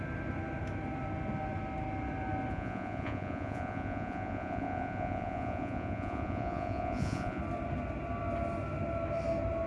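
Alstom electric train heard from inside the passenger saloon while running: a steady whine from its traction equipment and cooling fans over the low rumble of wheels on the track. The main whine sinks slightly in pitch toward the end, and a short hiss comes about seven seconds in.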